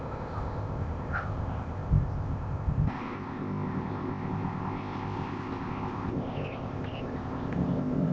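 Outdoor lakeside ambience: a steady rushing background with a few short bird chirps. The background changes abruptly about three and six seconds in, and a low steady hum joins near the end.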